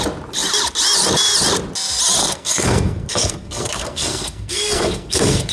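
Cordless drill with a 5/16-inch bit drilling out the dimples in a composite partition's flange to make mounting holes. It runs in several short bursts, its whine rising and falling as it speeds up and slows.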